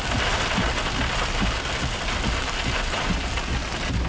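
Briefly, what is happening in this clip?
Heavy rain pelting the car's windshield and roof, heard from inside the cabin as a dense steady hiss of many small drop hits, over the low rumble of the car driving on the wet road.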